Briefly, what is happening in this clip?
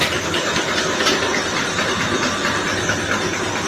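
A buffalo being hand-milked: milk streams squirt and hiss steadily into a frothy aluminium pail.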